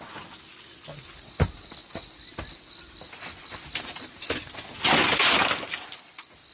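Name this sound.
insect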